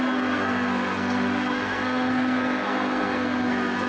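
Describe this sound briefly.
Hoover Concept One upright vacuum cleaner running on carpet: a steady motor hum and whine, its level rising and falling a little as it is pushed back and forth.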